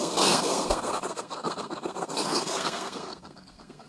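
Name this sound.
gravel scratching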